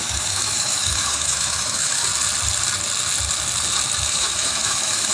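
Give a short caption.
Homemade RC truck chassis running: its small electric motor spins the driveshaft and tandem-axle gearboxes with a steady high gear whir.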